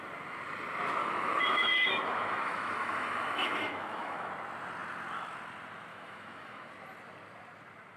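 A motor vehicle passing on the road, its noise swelling and then slowly fading away, with two short horn toots about two seconds apart.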